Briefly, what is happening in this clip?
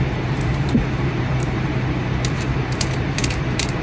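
Small hand carving tool cutting and scraping the wood of a walking stick.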